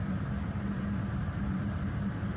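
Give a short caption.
Spray booth exhaust fan running, a steady hum with an even rush of moving air.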